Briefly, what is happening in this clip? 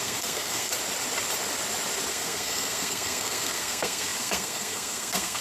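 Machete blade chopping green bamboo.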